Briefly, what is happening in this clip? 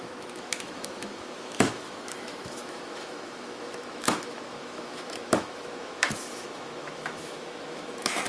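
Utility knife cutting plastic packing straps and slitting a cardboard box, with irregular sharp snaps and clicks and handling of the cardboard, over a faint steady hum.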